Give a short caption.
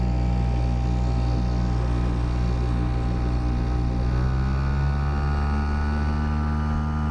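HDX 2.6 hp two-stroke outboard motor running under way on an inflatable boat.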